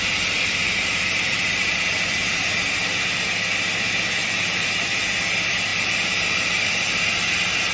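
Hanwha XD 38 II CNC sliding headstock (Swiss-type) lathe running: a steady hiss over a low hum, even throughout, cutting off suddenly near the end.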